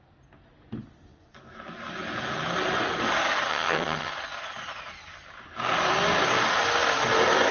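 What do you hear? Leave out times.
Corded electric drill boring into a thick wooden plank.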